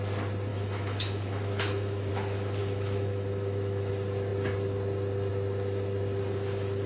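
Steady low electrical hum with a fainter higher tone, and a few faint clicks and knocks about a second in, near two seconds and near five seconds.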